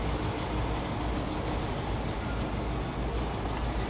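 Freight train of covered hopper cars rolling along the track: a steady low rumble with a couple of faint clanks near the end, where it starts to fade.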